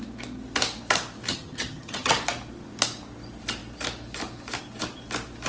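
A deck of tarot cards being shuffled by hand: a run of soft, short card taps and rustles, a few a second, in an uneven rhythm.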